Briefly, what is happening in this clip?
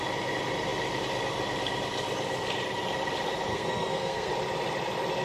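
Diesel engine of a semi tractor running steadily at low speed while hauling an oversize-load manufactured-home section. The sound starts abruptly and stays level throughout.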